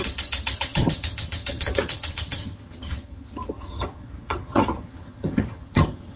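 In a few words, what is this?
gas stove igniter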